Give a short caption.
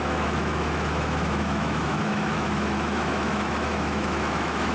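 Hyundai R2200LC-3 crawler excavator's diesel engine running steadily, a continuous low hum.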